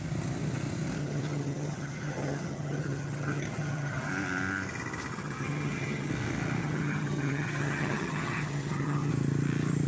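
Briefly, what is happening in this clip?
Children's mini dirt bikes running on a dirt track, their small engines rising and falling in pitch as the riders work the throttle, louder as the bikes come close.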